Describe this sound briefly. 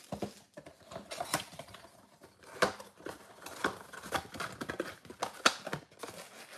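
A 2022 Bowman Mega Box, a cardboard trading-card box, being unwrapped and opened by hand. Its wrapping crinkles, and the cardboard scrapes and clicks with irregular sharp taps as the flaps are pulled open.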